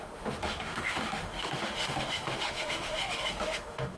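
Wire whisk beating a wet mix of mayonnaise and eggs in a small bowl: rapid clicking and scraping strokes of the wires against the bowl.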